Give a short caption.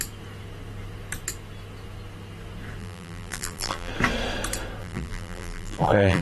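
Computer mouse clicks.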